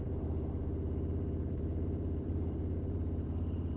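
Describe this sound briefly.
Harley-Davidson Sport Glide's V-twin engine running as the motorcycle rides slowly, heard from the rider's seat.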